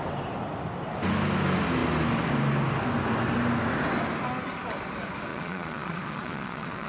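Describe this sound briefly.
Town-street ambience: road traffic running and people talking in the background.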